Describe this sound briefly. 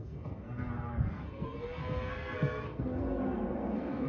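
Holstein cattle mooing: several long calls one after another, some overlapping, over a steady low rumble.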